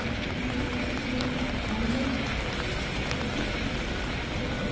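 Steady rain falling, with a few faint raindrop ticks over a low city rumble.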